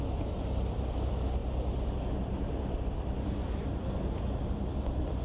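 Diesel engine of a passing harbour tour boat running steadily, a constant low drone.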